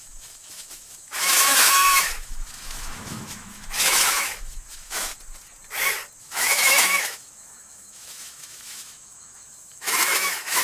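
Small battery chainsaw cutting brush and low branches at the base of a tree, run in about five short bursts of under a second each with quiet gaps between, each burst a rising motor whine as the chain bites.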